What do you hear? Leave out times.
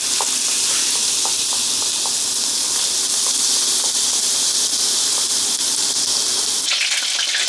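A wooden spoon stirring and scraping egg tartar sauce in a glass bowl, with scattered clicks against the glass.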